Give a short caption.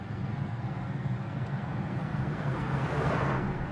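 Mercedes-Benz GLE SUV driving: a steady hum of engine and road noise that steps abruptly louder or quieter a few times.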